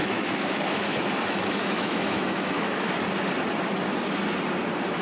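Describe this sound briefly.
An E259-series Narita Express train pulling out along an underground station platform, with a steady rolling noise from its wheels and running gear.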